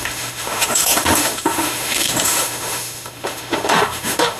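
Scattered metal clinks and knocks, about half a dozen, as bolts and hardware are worked against a pressure washer pump and engine mounting plate; the loudest knock comes near the end.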